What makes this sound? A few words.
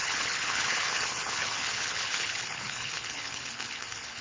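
frying pan sizzle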